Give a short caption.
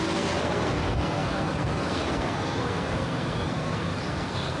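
Steady low outdoor background rumble with no meowing, with a few faint, short high chirps scattered through it.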